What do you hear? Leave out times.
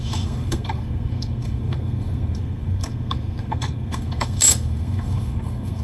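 Small screwdriver working the needle plate screw out of a Janome sewing machine: scattered light metal clicks and scrapes.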